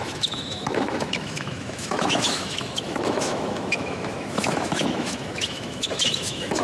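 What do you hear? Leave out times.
Tennis rally on a hard court.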